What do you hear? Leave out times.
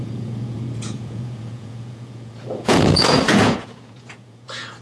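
A wooden interior door flung open.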